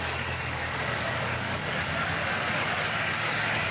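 Road traffic pulling across a railroad grade crossing: car engines running with a steady low hum, and tyre and engine noise growing in the second half as vehicles drive over the tracks.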